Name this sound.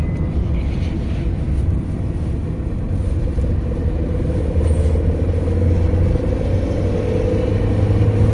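engine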